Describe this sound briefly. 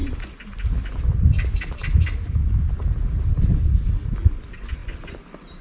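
Outdoor ambience dominated by an uneven low rumble.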